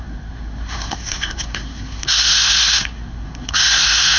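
Small motor of a stripped-down Philips AquaTouch electric shaver switched on twice in short runs, about a second and then about a second and a half, with a faint whine under the buzz. A few light handling clicks come before the first run.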